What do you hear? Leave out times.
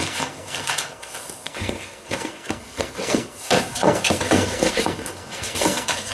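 Cardboard product boxes being handled, opened and set down on a table: irregular knocks, taps and rustling.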